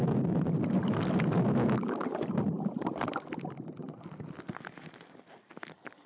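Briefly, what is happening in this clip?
A diver with the camera jumps into the sea with a sudden splash.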